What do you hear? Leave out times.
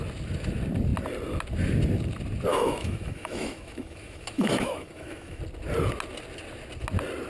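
Mountain bike riding over rocky ground and packed snow, heard from a camera mounted on the bike: an uneven low rumble of tyres and wind on the microphone, with frequent sharp clicks and rattles as the bike jolts over stones.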